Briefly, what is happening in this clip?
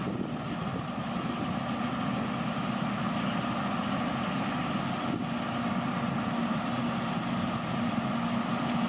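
John Deere 975 combine harvester working through barley: its diesel engine and threshing machinery run steadily, with a constant hum.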